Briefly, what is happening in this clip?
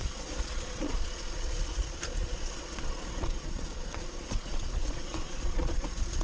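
Mountain bike descending a rough dirt forest trail, heard from the rider's camera: tyres rolling over dirt and roots, with constant rattling and knocking of the bike over bumps and a deep rumble of wind on the microphone.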